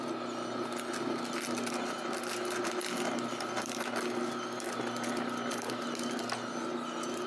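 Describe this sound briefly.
Tribest Greenstar Elite twin-gear masticating slow juicer running with a steady motor hum, with rapid crackling and snapping as romaine lettuce is crushed between its gears.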